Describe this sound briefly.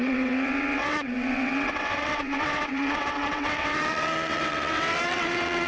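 Yamaha R6 stock-spec sport bike's inline-four engine at racing revs.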